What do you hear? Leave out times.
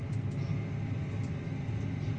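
Claas Axion 850 tractor's six-cylinder diesel engine running steadily under load while pulling a Kuhn Varimaster reversible plough through the soil: a constant low drone with a few faint ticks.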